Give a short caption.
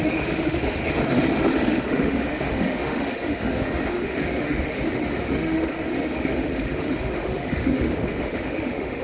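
Passenger train running on the tracks close by: a steady rumble and clatter of wheels on rails.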